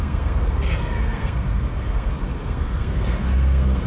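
A young tabby kitten meows: one clear call about a second in, falling slightly in pitch, and a fainter call near the end. The cat is a hungry stray begging for food. A low rumble runs underneath.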